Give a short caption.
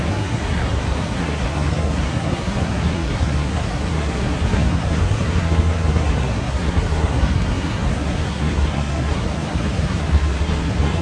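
Steady roar of rushing whitewater, deepest in the low range, with no breaks or single events.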